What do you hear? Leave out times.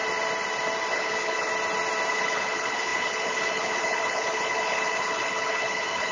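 Helicopter cabin noise with the door open: a steady hiss of rushing air and engine noise with a constant high whine running through it.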